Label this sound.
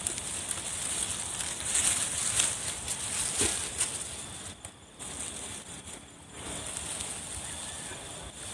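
grass rustling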